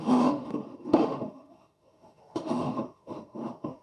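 Steel wok being tilted, swirled and shifted on a gas stove's burner grate, scraping and knocking metal on metal as a little hot oil is run around the pan to coat it. A longer scrape comes first, then a quick run of short scrapes and knocks after about two and a half seconds.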